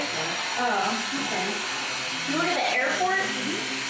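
Two brief snatches of indistinct talk over a steady rushing background noise.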